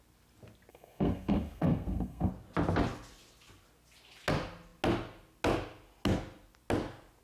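Manhole cover set onto a high-density polyethylene manhole cone, a cluster of knocks as it lands. Then six sharp thumps, a little under two a second, as it is pushed down by hand to seat on the cone's lip.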